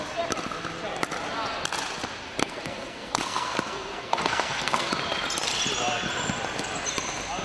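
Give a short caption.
Pickleball play: solid paddles striking a hard plastic pickleball and the ball bouncing on a wooden gym floor, a scatter of sharp knocks coming at irregular intervals from several courts at once, over steady background chatter of many voices.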